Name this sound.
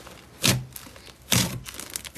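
slime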